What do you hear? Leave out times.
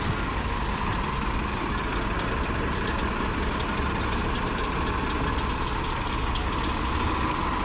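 Steady heavy road-traffic rumble.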